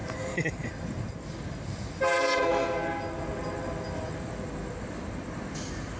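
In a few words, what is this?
train horn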